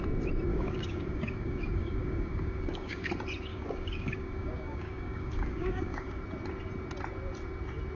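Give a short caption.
Outdoor tennis-court ambience: a low murmur of distant voices.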